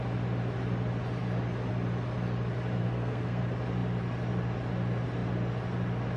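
Steady low hum with a faint hiss from the rolled-ice-cream machine's refrigerated cold plate running.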